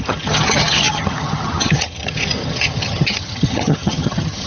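A wooden block knocking and scraping against a natural foundation stone and the gritty mortar packed around its base, as the stone is nudged onto centre. The sharp knocks are irregular, the loudest about two seconds in, with a scrape near the start and a quick cluster of knocks near the end.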